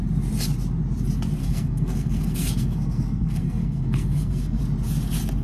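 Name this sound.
trading cards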